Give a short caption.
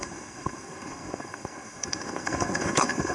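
Footsteps of a hiker walking steadily along a dirt trail, with a few sharp clicks scattered through.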